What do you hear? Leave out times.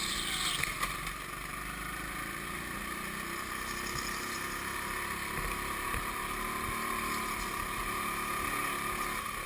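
Go-kart motor running steadily at speed, heard from on board, its whine rising and falling slightly as the kart goes through the corners.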